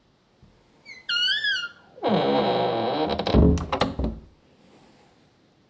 Soundscapes > Indoors
Creaking wooden door v03
Door, Room, Wooden